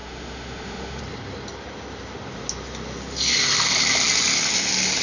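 Marinated pork steak laid into a little hot oil in a pan, which breaks into a steady sizzle about three and a half seconds in. Before that there is only a low hum.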